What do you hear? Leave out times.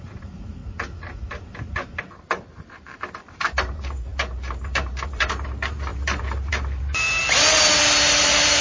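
Ridgid cordless drill running in three bursts.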